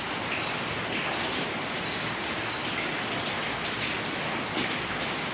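Steady, faint, even hiss of background noise with no distinct events.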